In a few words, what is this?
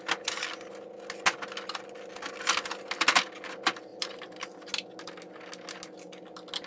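parts bins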